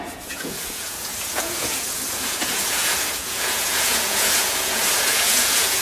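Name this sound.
hose spray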